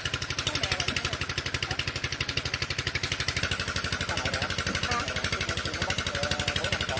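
A small engine idling with a steady, fast, even throb, about a dozen beats a second. Voices are faint underneath it.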